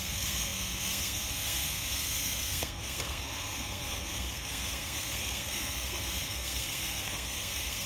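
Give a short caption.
Black smoke grenade burning with a steady hiss as it pours out smoke, over a low rumble of wind on the microphone.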